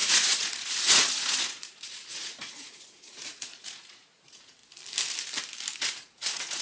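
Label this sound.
plastic bag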